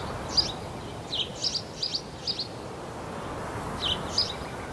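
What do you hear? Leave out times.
Countryside ambience.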